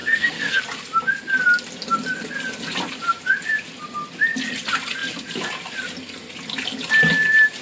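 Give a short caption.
A person whistling a wandering tune over a tap running into a stainless steel sink, with dishes clinking as they are washed.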